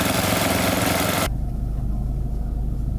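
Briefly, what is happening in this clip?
Snowblower running, its auger churning into deep snow.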